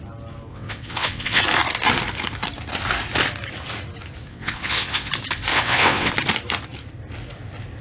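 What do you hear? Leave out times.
Foil trading-card pack wrappers being torn open one after another.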